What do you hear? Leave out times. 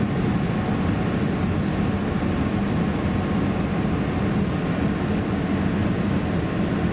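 Steady low cabin rumble inside an Airbus A350-900 airliner on final approach, from its engines and airflow, with a faint steady whine above it.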